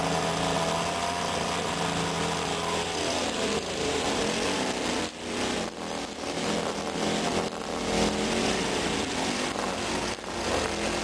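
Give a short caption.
Gas string trimmer's small engine running continuously, its speed wavering up and down, with a few brief dips.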